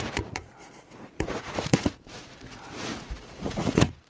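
Handling noise from a phone being moved and touched close to its microphone: rustling and crackling with sharp knocks, the loudest knock about four seconds in.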